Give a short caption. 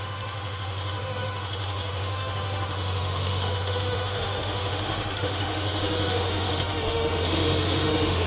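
Diesel tractor engine running steadily under load while pulling a disc plough through soil. It grows steadily louder as the tractor comes close.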